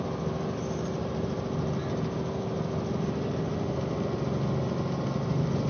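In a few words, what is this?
helicopter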